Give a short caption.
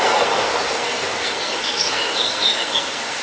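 Class 47 diesel locomotive and its coaches running away into the distance, the rumble fading steadily.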